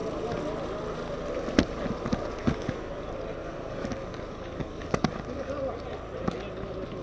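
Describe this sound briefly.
Indistinct chatter of a crowd of cyclists talking at once, with a few sharp knocks and clicks.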